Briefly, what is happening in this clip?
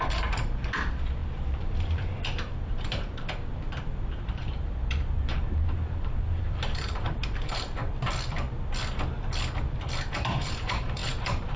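Hand ratchet wrench clicking in quick runs as the hub-to-steering-knuckle bolts of a new front wheel hub bearing are run in.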